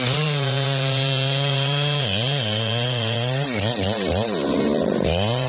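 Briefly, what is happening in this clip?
A Husqvarna 3120 XP two-stroke chainsaw cutting into a tree trunk at full throttle.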